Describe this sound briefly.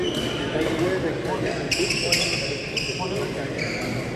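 Badminton rally play: sharp racket strikes on a shuttlecock at irregular intervals, ringing in a large, echoing gym hall, over a steady murmur of players' voices.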